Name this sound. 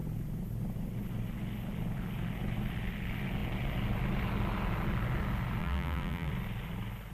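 propeller aircraft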